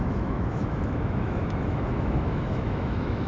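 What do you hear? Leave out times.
Steady rushing noise of surf and wind, with a few faint clicks from hands working a hook out of a small shark's mouth.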